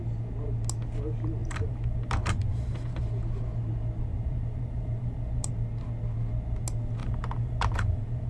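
Scattered clicks of a computer mouse and keyboard, a dozen or so at irregular intervals with a few quick pairs, over a steady low hum.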